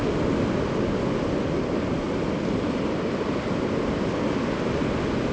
興昌村, Donghe Township - At the seaside
At the seaside, Sound of the waves, Very hot weather
Zoom H2n MS+ XY